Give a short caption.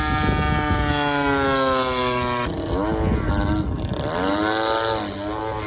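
GP-76cc two-stroke gasoline engine of a large RC aerobatic plane, turning a 24x9 propeller, running in flight overhead.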